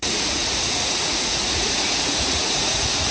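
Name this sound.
river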